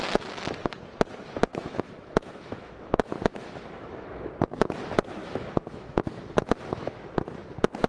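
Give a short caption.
Consumer-category (F2) firework batteries firing in quick succession: a continuous stream of sharp bangs from shots launching and bursting.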